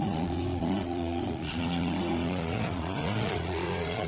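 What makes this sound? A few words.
car engine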